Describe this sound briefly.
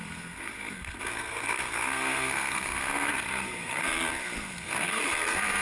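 Motocross dirt bike engine revving hard as it rides.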